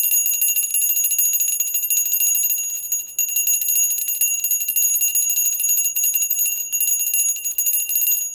Sound effects > Objects / House appliances
BELLHand-Blue Snowball Microphone, CU Altar, Ringing Nicholas Judy TDC
An altar bell ringing.
lutheranism, saints-bell, sacryn, sance-bell, sanctus, ring, Blue-brand, roman-rite, altar, anglican, catholic-church, anglicanism, lutheran, Blue-Snowball, roman, bell, mass, sacring